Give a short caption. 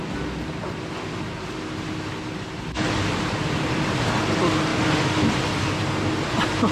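Steady engine drone heard at the helm of a sailing catamaran running through choppy water.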